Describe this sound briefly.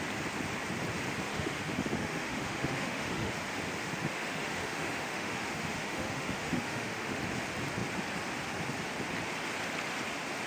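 Flooded Swat River rushing steadily: a continuous, even noise of fast, high water running through its channel.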